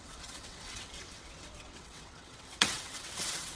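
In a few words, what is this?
secateurs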